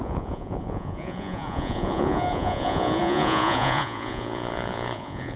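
An enduro motorcycle racing along a dirt track comes up and passes close by at speed. Its engine is loudest about two and a half to three and a half seconds in, then drops in pitch as it goes by and fades away.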